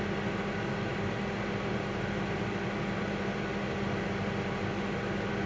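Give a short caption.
Steady background hiss with a low, even hum. Nothing starts, stops or changes.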